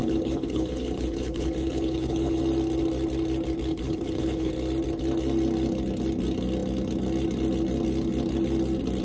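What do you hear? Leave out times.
Nissan 350Z's 3.5-litre V6, fitted with Tomei camshafts, idling steadily through its exhaust shortly after a cold start.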